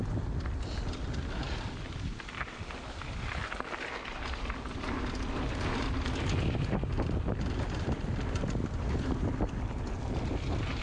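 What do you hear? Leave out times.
Aluminium hardtail mountain bike riding fast down a dirt trail: wind buffeting the microphone and tyre noise, with frequent knocks and rattles from the frame. The rider takes the banging for the internally routed dropper-post cable knocking inside the frame tubes.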